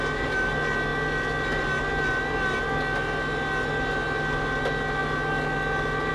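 Kubota LX2610 compact tractor's three-cylinder diesel engine running steadily under load as it climbs in four-wheel drive on tire chains, with a steady high whine over it.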